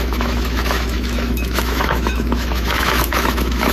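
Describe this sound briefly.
Plastic bag of shelled sunflower kernels crinkling in gloved hands as it is shaken, with the seeds pattering down onto shredded cabbage slaw. Faint, irregular crackles throughout.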